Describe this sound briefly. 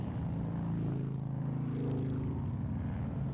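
A stream of motorcycles, mostly V-twin cruisers and touring bikes, riding past one after another in a parade. The engines rumble continuously and loudly, and the pitch drops several times as bikes pass close by.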